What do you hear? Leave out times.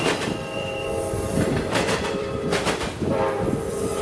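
CSX autorack freight train rolling past, its wheels clacking rapidly over rail joints and the crossing.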